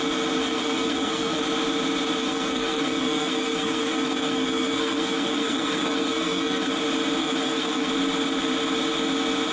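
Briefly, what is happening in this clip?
TIG welding setup running while titanium plate is welded: a steady electrical hum with a hiss that holds even throughout.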